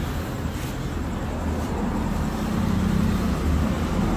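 Steady low rumble of engines from nearby vehicle traffic, with a low hum that grows stronger around the middle.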